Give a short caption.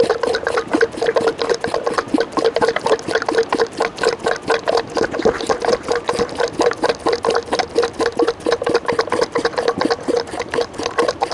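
French Alpine kid goat sucking hard on a bottle's rubber nipple.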